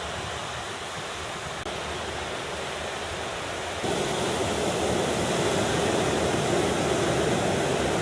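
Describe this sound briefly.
Surf breaking and washing onto a sandy beach.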